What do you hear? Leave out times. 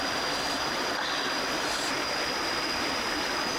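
Steady rush of a small rocky stream.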